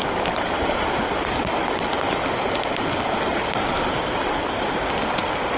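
Steady rush of a flowing stream, with a few sharp, brief ticks scattered through it.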